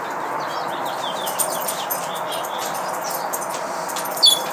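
African grey parrot giving one short, loud falling whistle about four and a half seconds in, after a few faint high chirps and clicks, over a steady background hiss.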